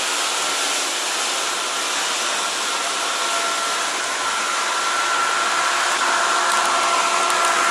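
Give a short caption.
HO-scale model trains running on a layout: the steady high whine of the locomotives' electric motors over the hiss and rattle of wheels on the track.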